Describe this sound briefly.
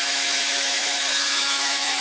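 Preethi Popular mixer grinder running steadily, blending frozen milk and ripe bananas into a shake: a loud, even motor hum with a whirring rush.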